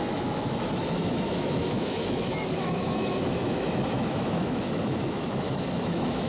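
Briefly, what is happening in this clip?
Seibu 40000 series electric train running past at speed, a dense steady rumble of wheels on rail and running gear.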